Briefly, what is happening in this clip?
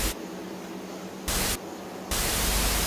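A low steady hum with a few faint clicks.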